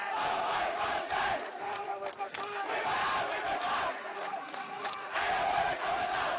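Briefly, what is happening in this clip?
A team of rugby league players chanting and singing together in a loud group, with shouts and whoops, as a victory chant.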